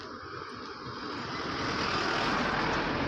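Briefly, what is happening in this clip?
A bus passing close by.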